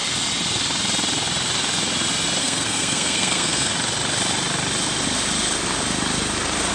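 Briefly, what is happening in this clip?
Eurocopter EC135 helicopter idling on the ground before lift-off, its twin turbines whining steadily under the main rotor's wash.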